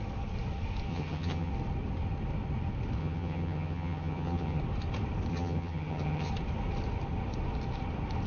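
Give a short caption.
Wind rushing over an action camera's microphone while cycling at speed: a steady low rumble, with a faint steady whine and scattered light ticks from the road and bike.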